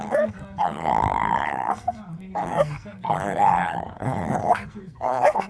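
A puppy making a run of drawn-out, wavering whine-howls that sound like "mama", several in a row with short breaks. She is begging for a bite of food.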